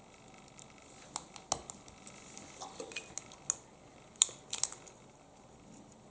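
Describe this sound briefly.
Plastic LEGO pieces being handled and pressed together: scattered sharp clicks and snaps.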